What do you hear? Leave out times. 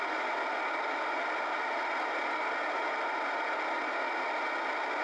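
Steady FM receiver hiss from a communications receiver tuned to the SO-50 satellite's 436.79 MHz downlink, squelch open, with no transmission coming through. The noise is even and unchanging throughout.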